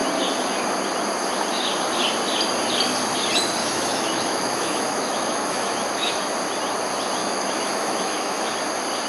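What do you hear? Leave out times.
A steady high-pitched insect chorus over an even outdoor hiss.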